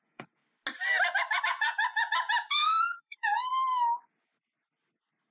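A woman's burst of laughter in quick rhythmic pulses, breaking into two high-pitched squealing cries, after a short click just before it starts.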